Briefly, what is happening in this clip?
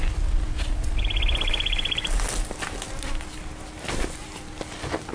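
Hand scraping and crunching coarse gravel and dirt.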